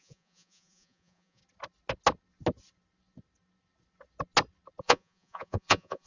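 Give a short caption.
Sharp knocks of a hammer striking a wooden block held on the shelf uprights, driving the glued joints together.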